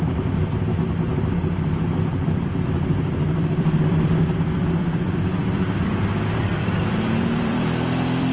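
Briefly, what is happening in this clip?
Unlimited super stock pulling tractor engine running hard.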